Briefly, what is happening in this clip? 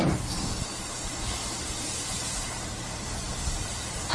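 GWR steam locomotive starting away under a steady hiss of steam.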